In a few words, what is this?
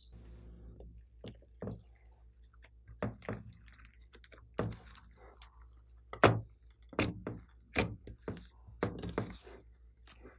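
slime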